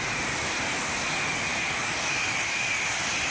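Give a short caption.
An LNER Class 801 Azuma electric train passes at high speed: a loud rush of wheels on rail and air.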